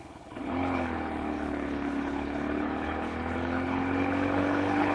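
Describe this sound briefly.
Kawasaki KLX140G dirt bike's single-cylinder four-stroke engine running under way on a gravel road, its pitch rising and falling with the throttle.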